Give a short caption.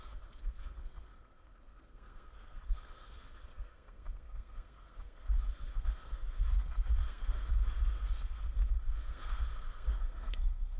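2014 Pivot Mach 5.7 mountain bike riding down a dirt trail, heard from an on-board camera.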